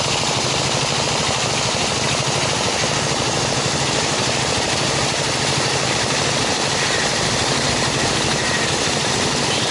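A water pump's engine running steadily with a rapid, even throb, while the pump's outlet pours a jet of water into the pond with a steady hiss.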